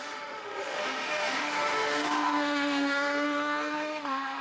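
Hillclimb racing car's engine at high revs, growing louder to a peak about two and a half seconds in as it passes. The pitch climbs slowly, then drops sharply about four seconds in at an upshift.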